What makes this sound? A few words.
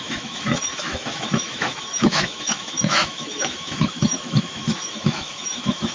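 pig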